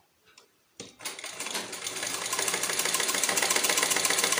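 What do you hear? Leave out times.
Domestic sewing machine stitching a trouser hem.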